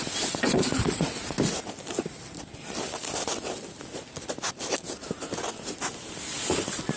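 Irregular crunching footsteps over loose soil and broken concrete rubble, with small scrapes between the steps.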